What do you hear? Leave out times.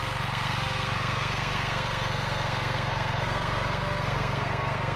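Simplicity 2010 garden tractor's engine running steadily under load as it pulls a cultivator through dry soil.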